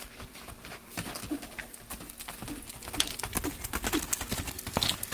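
Hoofbeats of a horse running around a dirt round pen, irregular dull thuds that get louder and closer together about three seconds in as the horse passes close by.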